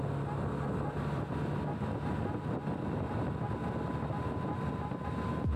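Steady wind rush over the microphone with a low engine hum, from a motorcycle riding at highway speed.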